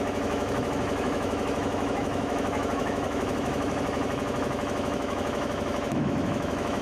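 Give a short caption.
An engine running steadily at idle, a continuous unchanging mechanical hum.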